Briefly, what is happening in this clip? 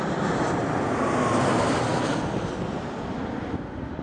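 Airbus A330 jet engines on final approach, passing low overhead with the landing gear down.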